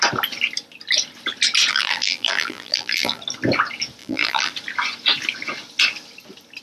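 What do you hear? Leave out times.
Water splashing and sloshing in a stainless steel sink as goalkeeper gloves are rubbed and squeezed by hand, in irregular bursts with scattered drips.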